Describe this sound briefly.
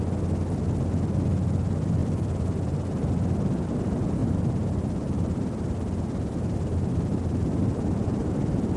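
Steady low rumble of the aircraft carrying the camera, heard from on board, unchanging throughout.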